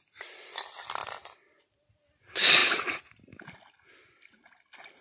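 A hooked fish thrashing and splashing at the surface of shallow water as it is played on a rod, with a loud splash about two and a half seconds in and smaller sloshing around it.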